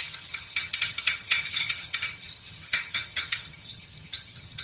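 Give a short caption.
A metal spoon stirring thick icing-sugar glaze in a bowl to mix in red food colouring, with repeated quick clinks and scrapes of the spoon against the bowl.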